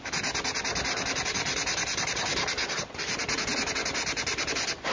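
Imagine Ink magic marker tip rubbing rapidly back and forth on a colouring-book page as an area is coloured in. The strokes are quick and even, with a brief pause about three seconds in.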